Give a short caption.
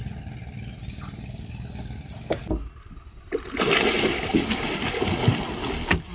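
A small engine running steadily with a low, even drone.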